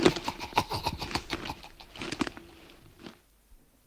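Hurried footsteps: a quick, dense run of light steps that fades away over about three seconds.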